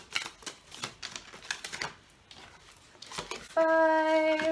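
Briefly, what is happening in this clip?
Hand-shuffling of an oversized tarot deck: a rapid run of soft card slaps and riffling clicks, with a few short vocal sounds in between.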